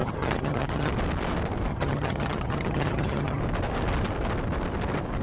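Steady loud running noise of a Mumbai suburban electric local train moving at speed, heard with heavy wind buffeting on a microphone held out beside the coach.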